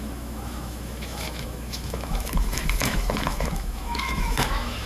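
A metal fork stirring slime in a plastic cup, starting about two seconds in. It makes scattered clicks and scrapes as the fork knocks against the cup, the sharpest one near the end.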